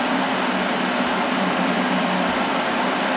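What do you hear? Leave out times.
Electric kettle heating water, a steady rushing hiss.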